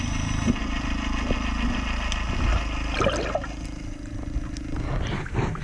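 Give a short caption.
Underwater sound heard through a camera housing.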